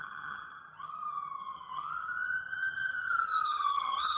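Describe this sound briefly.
Police siren sounding briefly.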